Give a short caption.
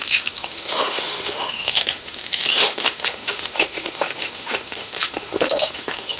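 Close-miked chewing and biting of sauce-covered buffalo chicken wings: a steady run of wet mouth clicks and smacks as meat is pulled off the bone.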